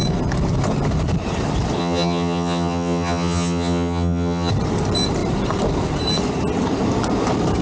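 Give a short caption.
Towboat engine running steadily at slow manoeuvring speed, an even low drone with a few faint high chirps over it.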